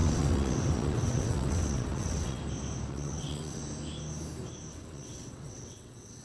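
A cricket chirping steadily, about two to three high chirps a second, over a low hum that sets in loud just after the start and fades away over several seconds.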